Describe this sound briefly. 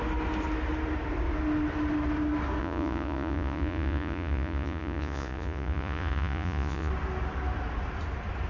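A screwdriver and a flat steel tyre lever working a small tyre bead off its steel rim.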